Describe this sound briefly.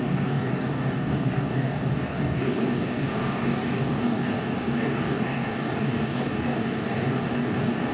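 Steady mechanical hum and hiss of refrigerated drink vending machines running their cooling units.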